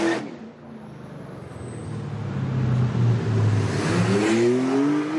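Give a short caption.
Chevrolet Camaro ZL1's supercharged V8 through an iPE aftermarket exhaust, accelerating hard and loud. The engine note climbs in pitch and drops back several times as it revs.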